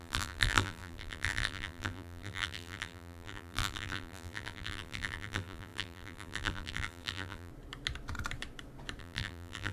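Continuous typing on an NK65 Entry Edition mechanical keyboard fitted with lubed and filmed Durock L2 linear switches: a fast, even run of keystroke clacks with no pauses.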